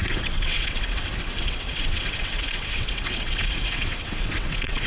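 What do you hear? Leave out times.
Dog scooter rolling fast over a rough dirt-and-gravel track: a steady crackling rumble from the tyres, with occasional sharp clicks and wind buffeting the microphone.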